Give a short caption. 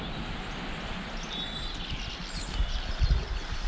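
Wind buffeting the microphone in gusts.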